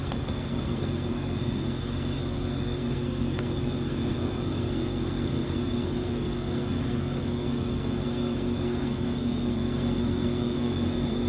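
Crickets trilling steadily in the night, a continuous high chorus over a steady low hum.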